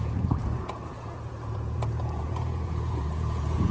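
Motorboat engine running at a steady speed, a low even hum with the rush of water and wind over it, briefly louder near the end.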